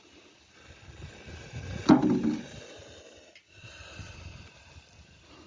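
Black cobra with its hood spread giving one short, loud hiss about two seconds in. Otherwise only faint low rustling.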